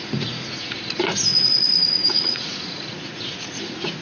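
A bird calling: one steady, high, whistle-like note of a little over a second, starting about a second in. Faint knocks of objects handled on the table are heard around it.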